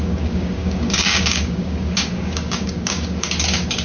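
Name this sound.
comb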